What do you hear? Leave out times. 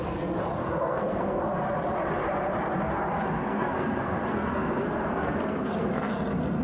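Jet engines of a Sukhoi Su-30MKI fighter in display flight: a steady, loud jet noise.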